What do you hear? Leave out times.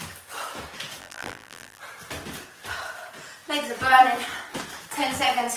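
Repeated thuds of feet and hands landing on exercise mats over a wooden floor during jumping bodyweight exercises.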